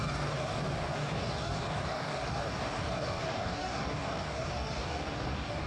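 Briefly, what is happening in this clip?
Airbus A320's twin CFM56-5B turbofans running at taxi power as the jet rolls past.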